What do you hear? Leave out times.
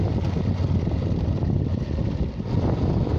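Motorcycle engine running steadily while riding over a rough, stony dirt track, with wind buffeting the microphone.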